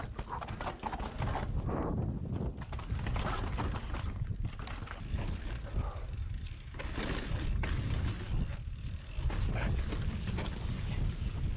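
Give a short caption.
Action-camera audio from a mountain bike riding down rough trail: a steady wind rumble on the microphone, with irregular rattling and clatter from the bike over the ground.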